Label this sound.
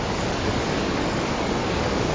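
river rapids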